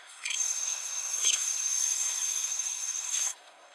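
Electric air pump inflating an inflatable floating platform: it runs for about three seconds with a steady hiss and a high, steady whine, starting and cutting off abruptly.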